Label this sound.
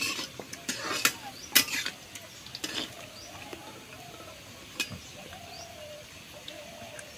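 steel plate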